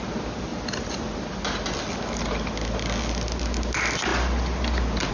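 Paper screen cover being peeled off a new iPhone 13 Pro Max: quiet handling, then two sharp paper snaps about four seconds in and a smaller one a second later.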